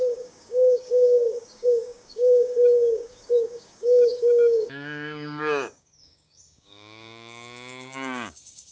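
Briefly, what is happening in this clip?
A series of animal calls.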